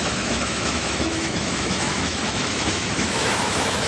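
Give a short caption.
Freight train passing close by.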